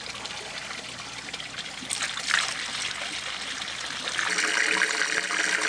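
Tank-flush liquid pouring from a plastic jug through a funnel into a boat's freshwater tank deck fill. About four and a half seconds in, water from a garden hose starts running steadily into the 85-gallon tank through the deck fill.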